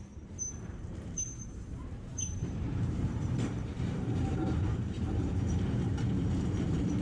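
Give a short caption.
Open-bench electric streetcar rolling along its track.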